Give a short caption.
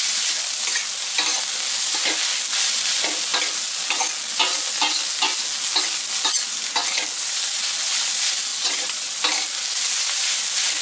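Fried rice sizzling in a stainless steel wok as a metal spatula stirs and scrapes it, with frequent clinks and scrapes of the spatula against the pan. Late on there is one louder, ringing metal scrape.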